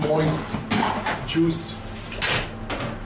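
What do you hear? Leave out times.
Restaurant kitchen clatter: scattered clinks and knocks of plates, pans and cutlery over a steady low hum.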